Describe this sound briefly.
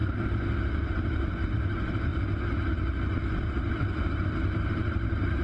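Engine of a small snow-plowing vehicle running steadily as it pushes its plow blade through snow, breaking off briefly a few times.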